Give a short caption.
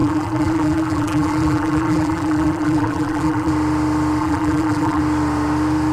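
Gradall excavator's engine running steadily while the telescoping boom is worked.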